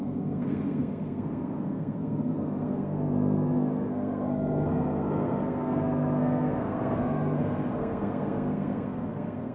Roma, Basilica Santa Maria sopra Minerva, WLD
Roma, Basilica Sanctae Mariae supra Minervam. Roma, Basilica of Saint Mary Above Minerva. WLD - world listening day